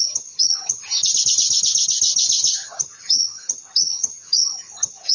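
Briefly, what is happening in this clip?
Kolibri ninja sunbird singing hard.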